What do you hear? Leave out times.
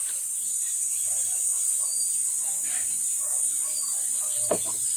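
A wet puppy being scrubbed by hand in a plastic basin of soapy water: soft rubbing and light splashing.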